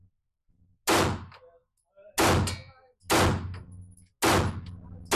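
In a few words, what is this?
handgun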